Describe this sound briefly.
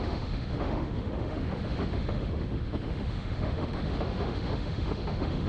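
Airflow buffeting the microphone during a paraglider flight, a steady loud rushing rumble. A faint high thin tone runs through it, rising slightly and falling back a few times.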